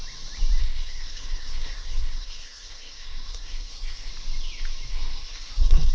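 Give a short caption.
Outdoor ambience.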